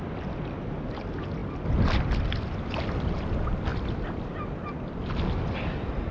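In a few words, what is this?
water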